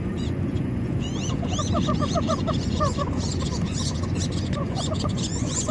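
Wood ducks calling: thin rising whistles, joined from about one and a half seconds in by a fast run of short, repeated calls.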